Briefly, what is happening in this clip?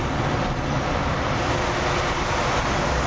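Scania V8 truck engine running steadily in a road tunnel, a continuous deep drone mixed with tyre and traffic noise.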